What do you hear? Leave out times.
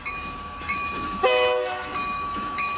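EMD SD40-2 diesel locomotive sounding its horn for a grade crossing in the standard long, long, short, long pattern, the last blast the longest, over the steady running of its diesel engine as it approaches.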